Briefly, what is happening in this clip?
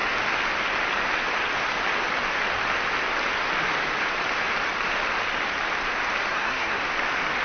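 Audience applause.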